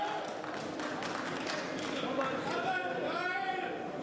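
Indistinct voices in a large, echoing hall: audience members calling out and talking, with a few short clicks early on.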